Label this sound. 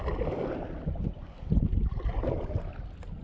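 kayak paddle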